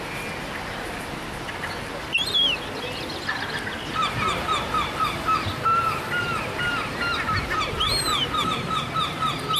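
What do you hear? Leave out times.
Herring gull chick peeping.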